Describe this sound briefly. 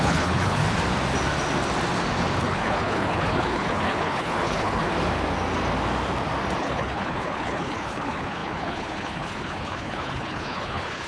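Road traffic from a city street: a steady noise of passing cars.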